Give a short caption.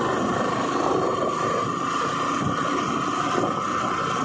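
A vehicle driving along a road: steady road and wind noise.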